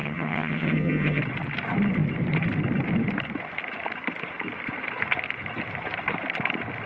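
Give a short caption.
Underwater ambience picked up by a submerged camera: a steady rush of water noise sprinkled with sharp clicks.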